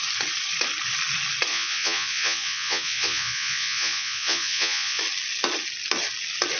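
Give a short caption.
Tomato sauce sizzling in hot oil with onion and garlic in a wok.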